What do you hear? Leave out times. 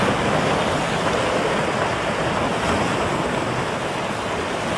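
Ocean surf breaking on a beach.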